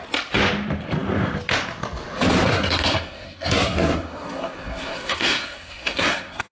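Skateboard wheels rolling on concrete, broken by several sharp clacks and slams as the boards pop, land and hit a low box and a metal flat rail.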